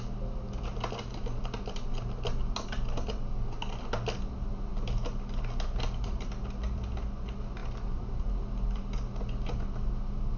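Typing on a computer keyboard: a quick, irregular run of key clicks as a command is entered, thinning out after about six seconds.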